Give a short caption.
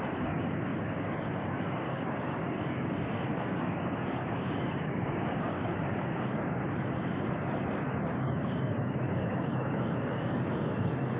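Container freight train rolling across a steel girder rail bridge: a steady, loud rushing noise.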